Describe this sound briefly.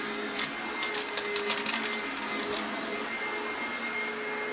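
Oreck XL upright vacuum cleaner running on carpet with a steady motor whine.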